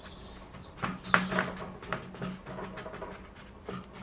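Soft strokes and taps of a large hake brush working wet watercolour paint on paper, with a few faint high chirps near the start and a low steady hum through the middle.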